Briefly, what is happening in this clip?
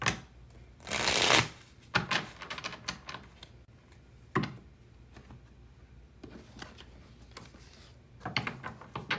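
A deck of tarot cards being shuffled by hand.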